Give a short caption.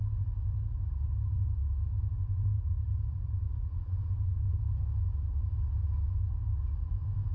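Steady, loud low rumble of a running vehicle, with a faint steady whine above it.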